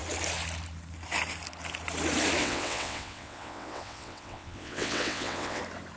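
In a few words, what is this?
waves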